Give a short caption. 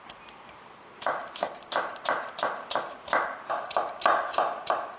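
Kitchen knife cutting carrot against a wooden cutting board: six separate slicing strokes.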